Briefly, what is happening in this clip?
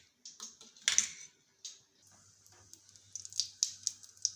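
A fork beating eggs with chopped onion and spices in a steel bowl: rapid scraping and clinking against the metal, stopping and starting a few times.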